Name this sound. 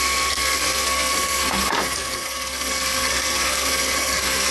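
metal lathe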